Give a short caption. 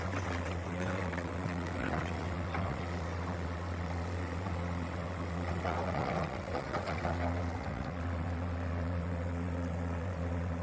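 Komatsu PC200 excavator's diesel engine running at a low steady idle.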